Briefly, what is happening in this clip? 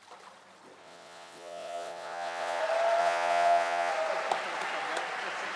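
A congregation applauding and cheering a full-immersion baptism.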